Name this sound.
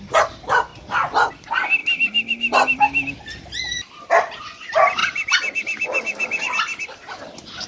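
dog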